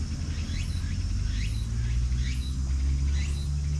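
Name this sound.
bird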